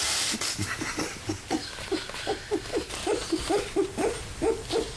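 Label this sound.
laughter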